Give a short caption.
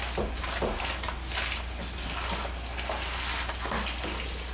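Wooden spoon stirring a thick pasta, chicken and bean casserole mixture in a large mixing bowl, with irregular scrapes and knocks of the spoon against the bowl.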